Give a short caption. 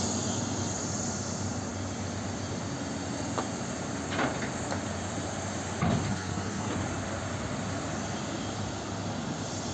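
Cat 324D hydraulic excavator's diesel engine running steadily as it digs.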